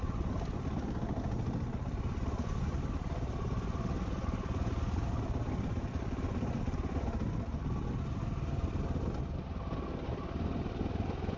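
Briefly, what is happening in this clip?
Off-road motorcycle engine running on a rough dirt track.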